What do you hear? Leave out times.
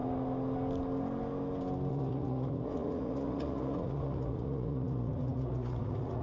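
Alfa Romeo 156's Busso V6 engine under hard driving, heard from inside the cabin. Its pitch climbs under acceleration and drops back with lifts and gear changes, several times over.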